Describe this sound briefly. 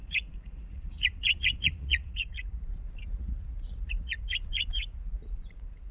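House finch nestlings begging for food as the male feeds them.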